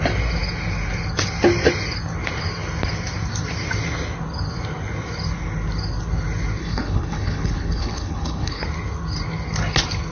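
Crickets chirping in an even, repeating rhythm over a faint low hum, with a few sharp clicks, the loudest about nine and a half seconds in.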